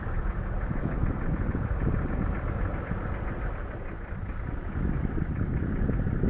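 Safari vehicle engine idling: a steady low rumble.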